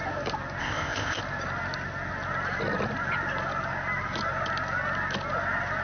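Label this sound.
geese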